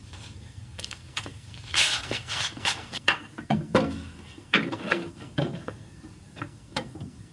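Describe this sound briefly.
MIG welder tack-welding the exhaust pipe.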